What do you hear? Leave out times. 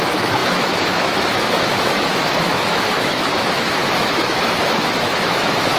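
A small creek rushing and babbling steadily over its bed, an even flowing-water sound with no breaks.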